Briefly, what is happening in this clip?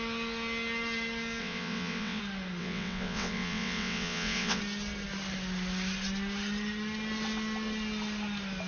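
A small engine or motor running steadily.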